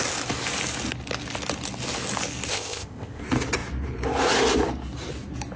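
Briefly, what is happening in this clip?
Plastic packaging crinkling and rustling as items are packed by hand into a cardboard mailer box, with irregular rubbing and scraping.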